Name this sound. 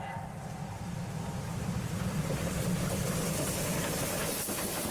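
steam train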